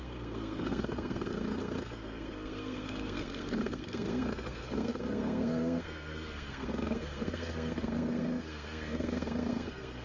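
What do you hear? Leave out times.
Husqvarna TC150 two-stroke dirt bike engine, heard from the rider's seat, revving up and down with the throttle, with several short drops off throttle.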